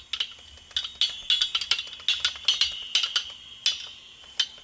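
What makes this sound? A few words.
threaded rod press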